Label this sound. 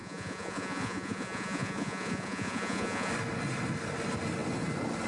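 tractor engine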